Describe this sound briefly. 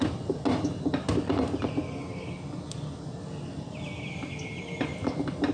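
Clusters of light knocks and taps from pink plastic puto molds being handled while cheese toppings are set on the batter.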